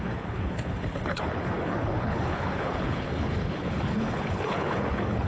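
Wind buffeting the microphone over the steady wash of sea waves on a rocky shore, with a few light clicks.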